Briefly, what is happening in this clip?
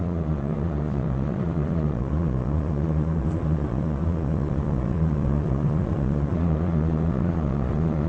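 Steady, even cabin noise of an airliner in flight: jet engine and airflow drone, heaviest in the low end.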